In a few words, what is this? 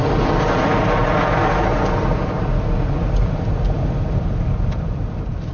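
noise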